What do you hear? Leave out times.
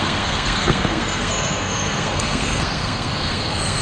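Steady, distant city traffic rumble.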